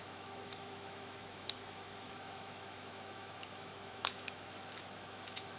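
A small flat-blade tool prying open the metal shell of a CFast memory card: a few sharp clicks and snaps, the loudest about four seconds in, over a steady background hum.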